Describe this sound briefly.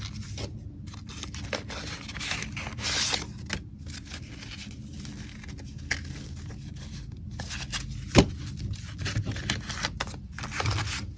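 Paper and card stock rustling and sliding as envelopes, tags and cards are handled and lifted out of a paper gift box.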